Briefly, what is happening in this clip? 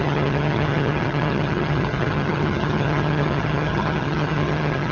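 Tractor engine running steadily under load, pulling a Rhino rotary cutter (bush hog) mowing roadside grass.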